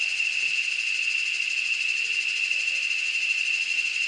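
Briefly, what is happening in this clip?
Steady, high-pitched insect chorus buzzing without a break.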